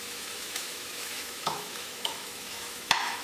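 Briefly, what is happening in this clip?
Mawa (khoya) frying in a nonstick pan with a steady light sizzle.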